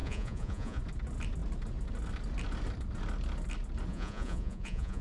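Dodge Ram 2500 pickup driving on a gravel dirt road, heard from inside the cab: a steady low rumble of engine and tyres on the road, with frequent light rattles.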